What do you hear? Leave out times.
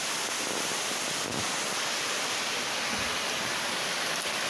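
Waterfall rushing: a steady noise of water pouring down a rock face into a pool.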